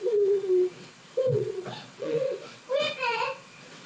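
A young child's high-pitched voice, four short wordless calls in a row.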